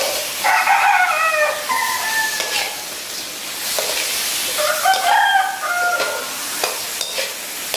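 Prawns sizzling in a wok while a metal spatula stirs and scrapes them, with a few sharp knocks of the spatula on the pan. A rooster crows twice, about half a second in and again about four and a half seconds in.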